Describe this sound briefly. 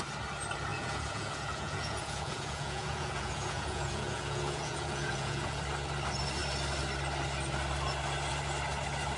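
Small Komatsu crawler bulldozer's diesel engine running steadily as it pushes a pile of soil.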